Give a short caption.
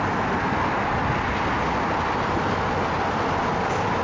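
Trains passing through a station, with two brief drop-outs where the recording is cut. First a Metro-North M8 electric train runs through.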